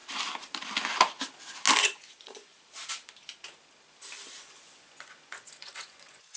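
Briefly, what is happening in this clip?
Small metal pump parts set down one at a time into a plastic tub: four separate clinks.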